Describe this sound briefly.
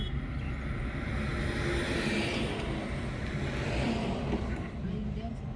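Car cabin road noise while driving: a steady rumble from the tyres and engine, heard from inside the car.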